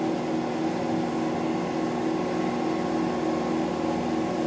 Soundscapes > Urban
spooky dronal vacuum truck
Recorded in my parking lot using iPhone voice recorder and processed in Reaper.
noise, drone, soundscape